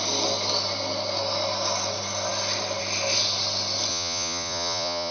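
Tormek T7 wet grinder running: a steady motor hum under the hiss and rasp of a Victorinox boning knife's steel blade rubbing on the wet grindstone.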